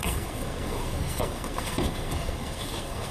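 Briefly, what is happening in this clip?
Hand work on a car engine's oil filter with a makeshift filter wrench: scattered sharp clicks and knocks of the tool against metal.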